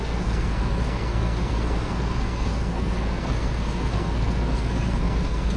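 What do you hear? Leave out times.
Tractor engine running steadily under load as it drives a front-mounted snow plough blade through deep snow, with a faint steady whine above the engine.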